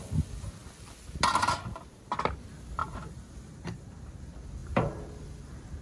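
Metal barbecue utensils clinking and knocking against a grill, a handful of separate strikes, the loudest about a second in.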